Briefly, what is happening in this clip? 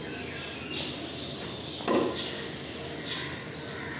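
Burger bun halves toasting in melted butter in a frying pan, the butter sizzling faintly.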